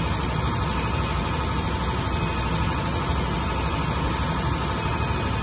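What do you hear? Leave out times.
275 kVA diesel generator set running steadily at its rated speed with no load: the output is up at about 231 volts per phase while no current is drawn.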